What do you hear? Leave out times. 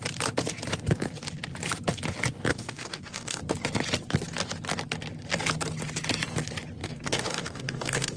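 Vinyl zippered cash envelopes in a ring binder crinkling and rustling as they are handled and filled with bills, with scattered sharp clicks and taps throughout.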